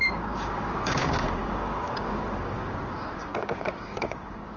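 Metal gate closing: two short squeaks from its hinges, a loud clang as it shuts about half a second in, then a few quick light clicks around three and a half seconds in.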